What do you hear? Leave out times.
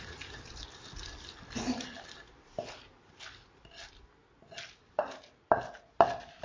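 Wooden pestle pounding fresh coriander leaves in a mortar.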